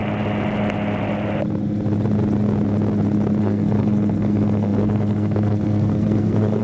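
AutoGyro MTO Sport gyroplane in flight, heard from its open cockpit: the engine and pusher propeller drone steadily at an even pitch. A higher hiss over the drone cuts off suddenly under one and a half seconds in.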